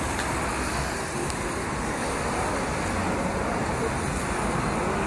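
Steady city street traffic noise from cars and a bus passing on a busy road.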